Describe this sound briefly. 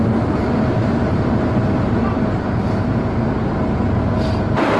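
Passenger train heard from inside a coach, running along the rails with a steady rumble and a faint steady hum.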